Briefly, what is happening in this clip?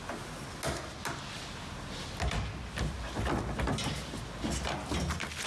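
Trainers knocking and thudding on a plastic wheelie bin and the metal railing during a parkour vault.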